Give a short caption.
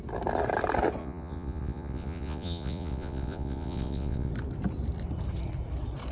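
Cats crunching dry kibble from a bowl.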